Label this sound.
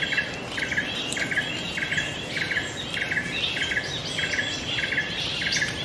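birds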